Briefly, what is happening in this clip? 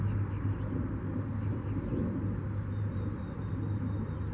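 Small songbirds chirping: short, high chirps and quick down-slurred notes scattered throughout, over steady background noise with a low hum.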